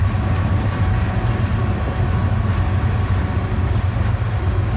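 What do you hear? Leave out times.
Freight train hauled by diesel locomotives passing on the track.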